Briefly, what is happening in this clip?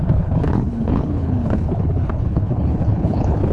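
Harley-Davidson Sportster V-twin motorcycle engine running steadily under way, its pitch rising and falling as it accelerates and shifts.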